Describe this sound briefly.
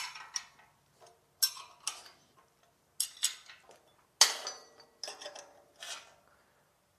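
Steel hand tools and clamp hardware clinking against the cast-iron milling machine table as the setup is taken apart.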